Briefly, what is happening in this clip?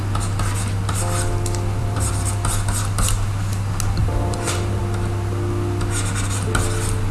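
Stylus scratching and tapping across a pen display's drawing surface in quick short strokes while sketching, over a steady low hum.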